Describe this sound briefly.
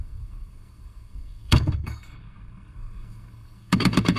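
Browning M2 .50 caliber heavy machine gun fire.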